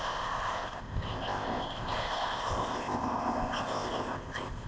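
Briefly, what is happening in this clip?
Arrma Big Rock 6S brushless RC monster truck running at full throttle across dirt: its motor and tyres make a dense, loud noise that drops briefly a few times as the throttle is let off.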